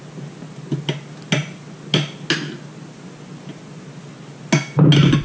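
A spoon clicking and scraping against a plate while a sriracha-mayo coating is spread over a raw fish fillet: about five separate sharp clicks. Near the end a loud, low rumbling noise starts.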